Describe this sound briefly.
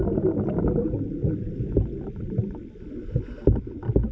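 Underwater sound of a diver.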